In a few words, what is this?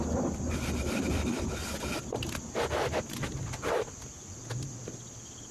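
sand scraping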